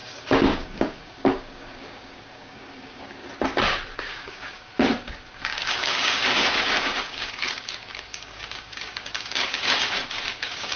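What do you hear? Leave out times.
A clear plastic bag full of cardboard jigsaw puzzle pieces crinkles and rustles in long stretches as it is handled.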